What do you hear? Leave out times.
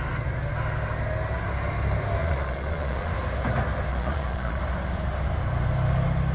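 Heavy truck engine running steadily.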